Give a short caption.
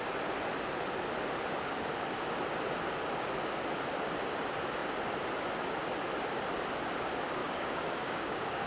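Steady rushing of a fast-flowing river.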